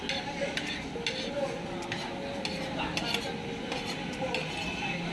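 Spoon and fork clinking and scraping on a plate as the last rice is scooped up, in short irregular clinks over steady background noise.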